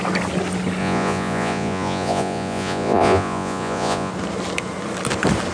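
Steady low motor hum, with a single loud knock about three seconds in.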